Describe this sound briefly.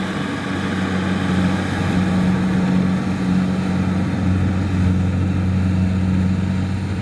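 Kubota DC70 combine harvester's diesel engine and machinery running steadily as it cuts and threshes rice, a constant loud drone.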